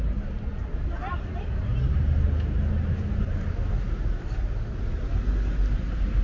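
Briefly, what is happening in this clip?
City street traffic.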